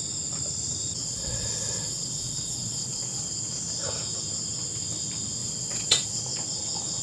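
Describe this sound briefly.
Dense chorus of night insects in the forest: a steady high-pitched trilling, with a softer pulsing trill beneath it. A few sharp clicks break in now and then.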